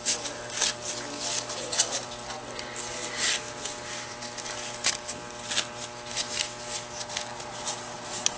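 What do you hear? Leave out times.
Seat belt webbing scraping and rustling against a clip-on seat belt retractor as it is worked through the retractor's slots, in faint irregular clicks and scuffs. A faint steady hum runs underneath.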